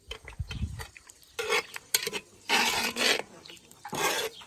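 A utensil stirring and scooping through potatoes, bacon and sauce in a cast-iron Dutch oven: three wet scraping strokes, after a couple of low bumps in the first second.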